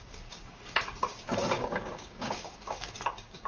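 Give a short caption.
Kitchen handling sounds: a knock as the oil bottle is set back in its rack.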